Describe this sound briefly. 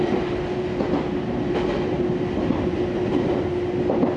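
Fukui Railway Fukubu Line train running at speed, heard from inside the car: a steady even-pitched hum with wheels clacking over rail joints many times.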